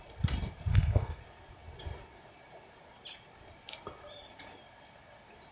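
Green-headed tanagers giving short, very high chirps every second or so, the loudest a little after the middle. A low rumble sounds about a second in.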